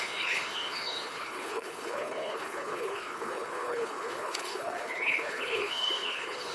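Common wood pigeon cooing: a run of low, soft coos starting about two seconds in and going on to near the end. Small birds chirp higher above it.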